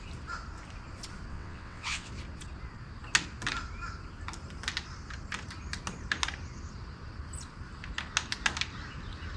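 A scattering of short, sharp bird calls, many in quick clusters, over a steady low rumble of outdoor background noise.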